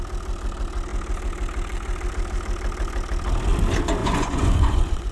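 Tractor engine running with a steady low chug, growing louder about three seconds in and easing off near the end.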